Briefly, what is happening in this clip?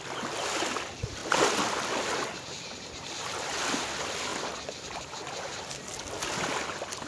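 Small waves lapping on a sandy riverbank.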